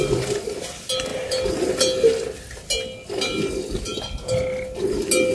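Livestock bells clanking unevenly, about two ringing strikes a second, their tones overlapping.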